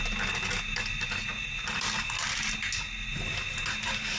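Kitchen paper towel crinkling and rustling with small irregular clicks as it is handled around a block of firm tofu, a louder rustle about two and a half seconds in, over a faint steady hum.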